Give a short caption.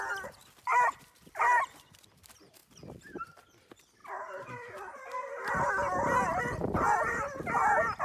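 Young hunting hounds, about four months old, baying and yelping in voice.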